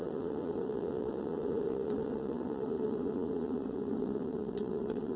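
Steady low droning hum of a running motor or engine, even throughout, with a faint held tone.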